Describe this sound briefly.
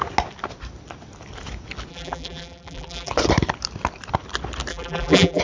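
Two dogs eating from a plastic bowl right under the microphone: irregular crunching and chewing, with clicks of teeth and muzzles against the bowl.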